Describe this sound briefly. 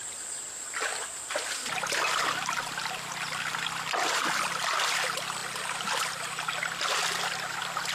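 Shallow stream water trickling and splashing as hands work in it among rocks.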